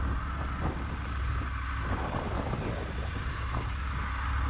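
Triumph Tiger 900 GT Low's inline three-cylinder engine running steadily at low speed, a constant low drone, with wind noise on the microphone.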